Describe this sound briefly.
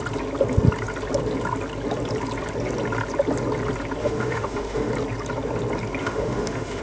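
Reef aquarium's water circulation: water trickling and gurgling steadily, with a steady low hum under it.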